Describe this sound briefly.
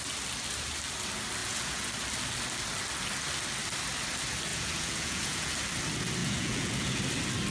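Heavy rain falling steadily.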